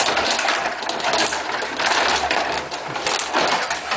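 Rod hockey game in play: a rapid, busy clatter of clicks and knocks as the rods are pushed, pulled and spun, and the players and puck strike each other and the board.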